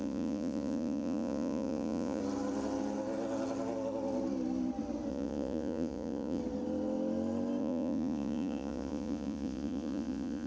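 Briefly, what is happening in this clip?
Motorcycle with an aftermarket exhaust pipe being accelerated along a smooth street.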